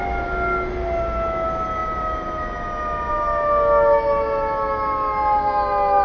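Recreated running sound of a Shin-Keisei 8900 series train with a Mitsubishi IGBT-VVVF inverter and induction motors, heard while it brakes. Several whining tones from the inverter, motor and gears fall steadily in pitch together as the train slows, over a low rumble.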